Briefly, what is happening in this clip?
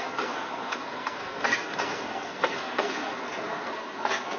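Heritage electric streetcar running along the track.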